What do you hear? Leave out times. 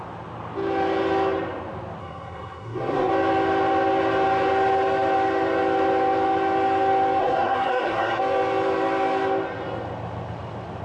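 CSX diesel freight locomotive's multi-chime air horn.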